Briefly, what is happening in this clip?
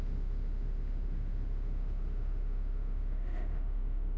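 Double-decker bus interior while moving: a steady low engine and road rumble, with a few faint knocks and rattles.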